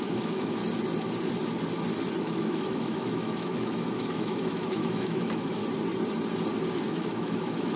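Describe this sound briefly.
Steady sizzle of fried rice cooking in a nonstick pan over a constant hum, with a light spatula tap now and then.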